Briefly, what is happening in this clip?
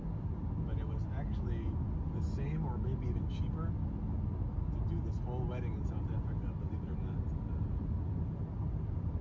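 Steady low road and engine rumble inside a moving car's cabin. Voices come and go over it.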